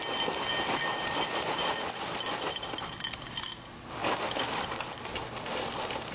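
Honey Nut Chex cereal poured from its box into a ceramic bowl: a continuous crackly patter of small pieces landing on the bowl and on each other, with a louder clatter about four seconds in.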